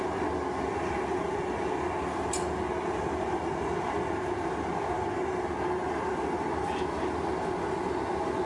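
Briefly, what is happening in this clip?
Steady roar of the gas-fired furnaces in a glassblowing shop, running without a break.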